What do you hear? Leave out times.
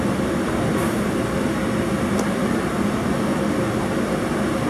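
SEPTA Silverliner V electric multiple-unit train humming steadily at the platform as it gets ready to depart, a constant mechanical drone with a faint steady tone.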